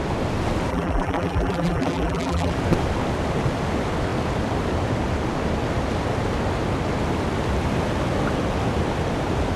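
Steady rushing of a shallow, fast-flowing river running over a stony bed, an even noise that holds at one level.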